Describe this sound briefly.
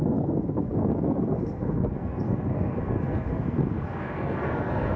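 Distant, steady rumble of a four-engine Boeing 747's jet engines cruising high overhead, heard from the ground.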